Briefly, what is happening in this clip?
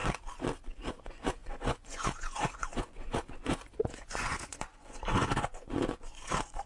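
Pink foam ice bitten and chewed close to a clip-on microphone: a continuous run of rapid, crisp crunches.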